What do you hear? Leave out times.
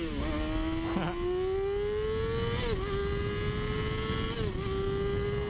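2007 Yamaha R6 inline-four sport bike engine with a GYTR exhaust, accelerating hard under throttle.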